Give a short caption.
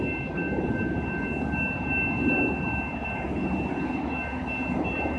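New Mexico Rail Runner Express commuter train approaching the station: a steady low rumble with a few thin, high steady tones running above it.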